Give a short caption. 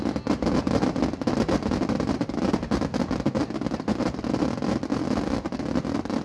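Rapid-fire fireworks barrage, a starmine: many aerial shells bursting in quick succession, their bangs and crackles overlapping into one continuous loud din.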